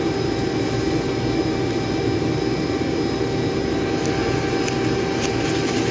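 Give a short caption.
Steady mechanical drone of background machinery, a fixed humming tone over a low rumble.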